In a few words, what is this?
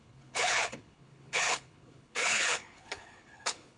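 tool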